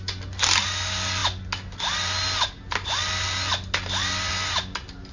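Cordless impact tool zipping out the LS 5.3's rocker arm bolts in four short bursts about a second apart, each run winding up, holding briefly and winding down.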